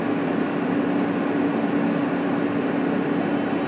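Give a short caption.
Alstom R160 subway car pulling out of a station and running into the tunnel, heard from inside the car.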